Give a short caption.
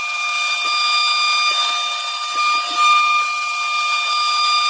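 CNC router spindle at 18,000 rpm milling aluminium plate with a single-flute carbide endmill: a steady high whine over the hiss of the cut, with the loudness wavering slightly and brief peaks as the tool moves along its path.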